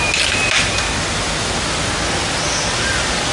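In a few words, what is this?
air rifle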